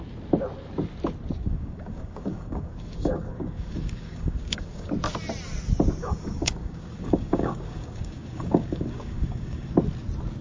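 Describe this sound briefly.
Small knocks and water slapping against a kayak hull, with wind rumbling on the microphone.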